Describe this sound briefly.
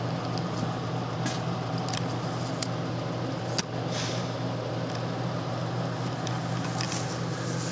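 Heavy truck's engine running steadily at idle close by, a low even hum, with a few sharp clicks or knocks over it.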